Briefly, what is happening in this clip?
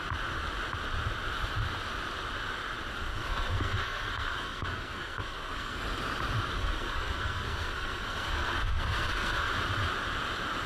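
Whitewater rushing steadily around a kayak running a rapid on a mountain river, with occasional short thumps.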